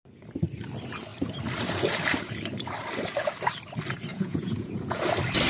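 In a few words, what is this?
wading splash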